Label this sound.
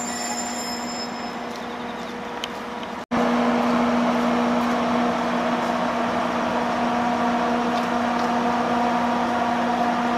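electric locomotive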